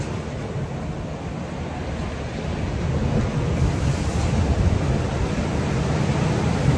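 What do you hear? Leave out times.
Surf breaking and washing over a rocky shore, mixed with wind rumbling on the phone's microphone.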